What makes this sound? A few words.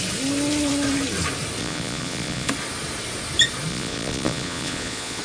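cat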